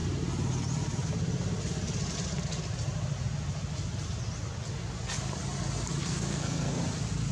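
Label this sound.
rumble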